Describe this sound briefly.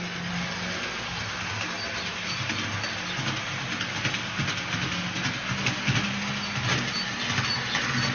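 Two MTB TT-scale model railcars of ČD class 850 running round layout track. Their electric motors hum steadily, with scattered clicks from the wheels over rail joints and points.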